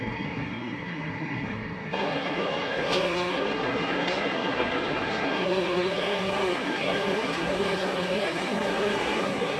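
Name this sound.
tractor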